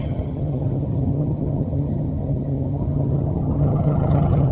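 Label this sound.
diesel locomotive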